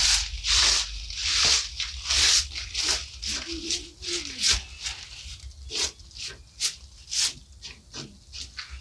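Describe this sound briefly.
Repeated scraping strokes.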